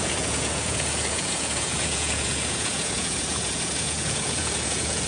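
Steady, even rush of water from a waterfall.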